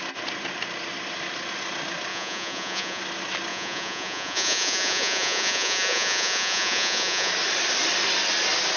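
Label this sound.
power saw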